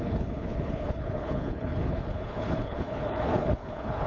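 Honda NC750X motorcycle on the move: a steady engine drone under heavy wind rumble on a microphone that has slipped down, with a brief dip in level near the end.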